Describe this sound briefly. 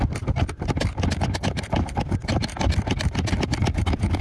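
Hand work on a BMW E60's clutch pedal assembly: a dense run of irregular clicks, knocks and rattles of tools and parts, with a couple of brief pauses.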